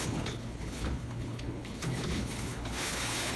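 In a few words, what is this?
baking pan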